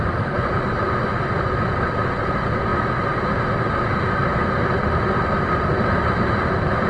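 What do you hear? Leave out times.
Steady engine drone that holds even throughout, with a few constant high tones over a low rumble.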